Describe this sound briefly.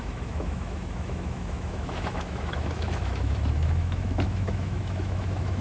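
Diesel engine of a 25-ton dump truck running under load as the tipper is raised, while stones slide and clatter out of the bed onto the pile.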